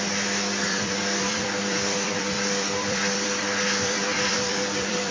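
Vacuum cleaner running steadily, with a constant motor hum under the rush of air, as its nozzle is drawn over a bull terrier's short coat; the hiss of the air swells a little now and then.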